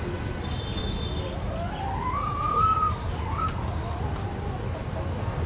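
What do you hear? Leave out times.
A steady, high-pitched drone of insects, crickets or cicadas, runs throughout.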